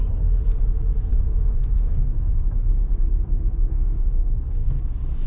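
Car driving, heard from inside the cabin: a steady low rumble of engine and tyre noise.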